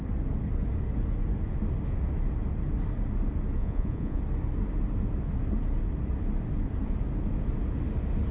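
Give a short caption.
Steady low rumble of a KTX-Sancheon high-speed train running at speed, heard from inside the passenger cabin.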